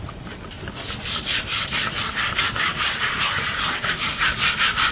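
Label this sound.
scrubbing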